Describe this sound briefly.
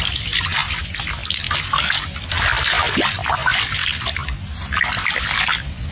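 Shallow muddy water splashing and trickling as bare feet and a hand stir and scoop through it.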